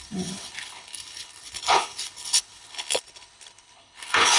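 Small dog, a Pomeranian, barking in a few short yaps, the loudest near the end.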